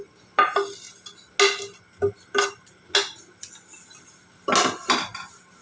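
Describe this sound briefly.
Wooden spatula scraping and tapping on a ceramic plate as fried adamant creeper pieces drop into a steel mixer-grinder jar.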